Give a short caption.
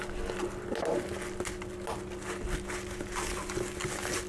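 A cardboard shipping box being unpacked by hand: packing tape slit with a scalpel and peeled away, cardboard flaps pulled open and bubble wrap handled. The result is irregular scraping, tearing and crinkling with scattered sharp clicks.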